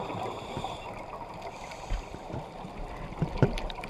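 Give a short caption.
Muffled underwater rushing and gurgling of scuba divers' regulators and exhaled bubbles, heard through a camera's waterproof housing.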